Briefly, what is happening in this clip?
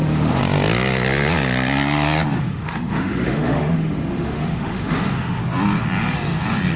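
Several motocross bikes revving on a dirt track, their engine pitch rising and falling over and over as the throttles open and close.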